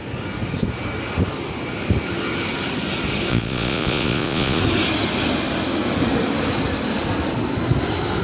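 Jet engine noise from an Airbus A320's twin turbofans on landing approach: a steady roar with a rising hiss, growing slightly louder as the airliner comes closer.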